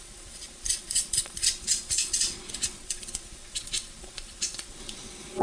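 Small irregular metal clicks and ticks as 1/4-20 steel nuts are spun by hand onto machine screws through a pipe flange and metal bracket. A short mouth sound comes just before the end.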